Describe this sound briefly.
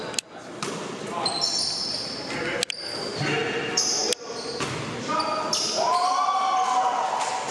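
Live basketball game sound in a gym: a ball bouncing, sneakers squeaking on the hardwood floor in short high chirps, and players' voices calling out, all echoing in the large hall. The sound breaks off abruptly a few times where the footage is cut.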